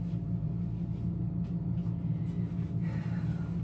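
Steady low hum of a ceiling ventilation fan, running evenly without a break.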